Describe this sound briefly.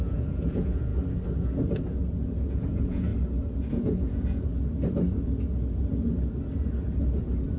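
KTX-Sancheon high-speed train running, heard inside the passenger car as a steady low rumble with a few faint clicks.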